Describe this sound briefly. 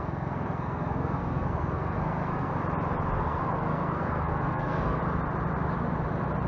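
Motorcycle engine running steadily at low riding speed, with wind and road noise on the microphone.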